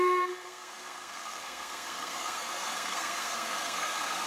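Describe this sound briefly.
LMS Black 5 steam locomotive 45212 hissing steadily as steam escapes from it.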